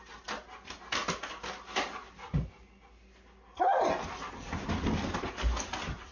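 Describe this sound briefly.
A large dog play-fighting with a gloved hand on a bed, full of play energy: scattered sharp clicks and scuffling.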